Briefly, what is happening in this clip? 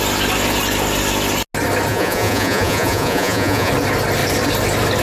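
Aquarium submersible pump running steadily: water trickling and splashing over a steady motor hum.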